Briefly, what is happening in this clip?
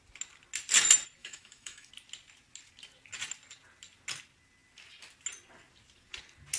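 Irregular metallic clicks and clinks of steel valve-train parts, pushrods and rocker arms, being handled and set in place on a Mitsubishi 4D33 diesel cylinder head.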